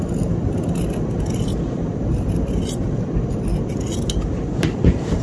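Fabric shears snipping through woven cloth in several faint runs of cuts, followed by two sharp clicks near the end.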